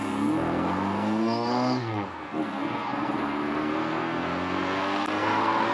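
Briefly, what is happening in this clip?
Cars driving off one after another, engines revving and accelerating.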